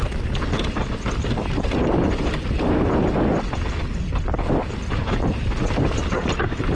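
Wind rushing over an action camera's microphone as a Rocky Mountain Altitude mountain bike descends a dry, loose dirt singletrack. Tyres crunch on the dirt, and the bike clicks and rattles over the bumps.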